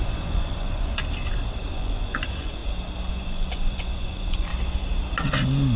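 Kitchen utensils clicking and tapping lightly, scattered at first and more frequent near the end. A short low sound falls in pitch about five and a half seconds in.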